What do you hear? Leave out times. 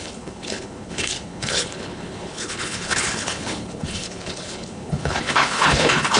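A silicone spatula stirring and scraping a cauliflower, aubergine and spinach mixture in a metal frying pan, with frequent soft clicks and taps against the pan and the squish of the vegetables.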